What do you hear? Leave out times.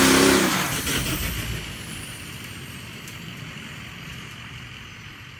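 Pickup truck, a 1968 Ford F-250 on a 2006 Super Duty chassis, making a hard full-throttle launch to spin the rear tires in a test for wheel hop.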